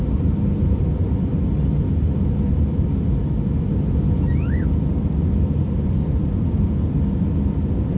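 Cabin noise inside an Airbus A319 climbing after takeoff: its engines and the airflow over the fuselage make a steady, even low rush of noise.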